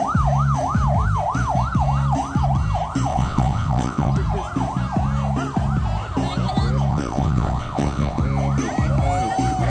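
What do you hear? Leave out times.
Siren sounding a fast yelp.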